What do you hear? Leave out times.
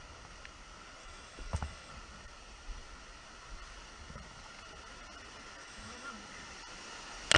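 Fast floodwater creek rushing steadily around a whitewater kayak, with the odd paddle stroke splashing.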